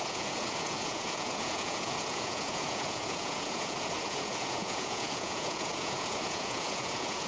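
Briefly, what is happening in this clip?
Steady, even rush of running water after winter rain, unchanging throughout.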